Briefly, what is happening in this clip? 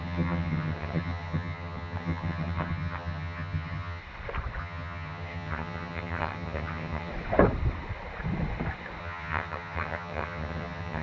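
Stand-up paddle strokes dipping and pulling through calm water, with water lapping around the board, under low gusts of wind on the microphone.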